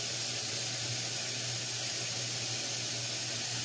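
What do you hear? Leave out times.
Kitchen tap running into a saucepan in a stainless steel sink, filling it with water.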